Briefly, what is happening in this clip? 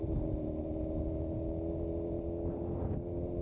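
Honda CBR1000RR Fireblade's inline-four engine pulling the bike along, its pitch climbing and falling with the throttle.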